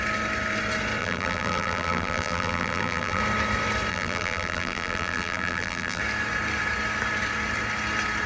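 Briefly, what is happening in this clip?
Gemmy Tornado Globe's small motor running steadily, driving the whirling bats inside the globe: a constant hum.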